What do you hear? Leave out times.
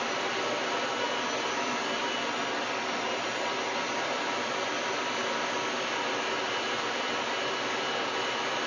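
Kirby Ultimate G Diamond Edition upright vacuum with its 7-amp motor running steadily through the attached hose and hard-floor tool, sucking up coffee grounds from a tile floor.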